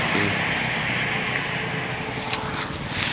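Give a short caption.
Kawasaki KX250F single-cylinder four-stroke motocross bike's engine heard faint in the distance, slowly fading as it rides away.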